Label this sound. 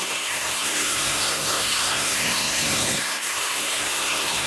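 angle grinder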